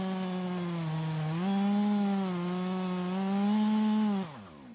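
Stihl MS 400 C two-stroke chainsaw cutting through a firewood log at full throttle, its engine note sagging under load and picking back up twice. Near the end the throttle is released and the engine drops quickly toward idle.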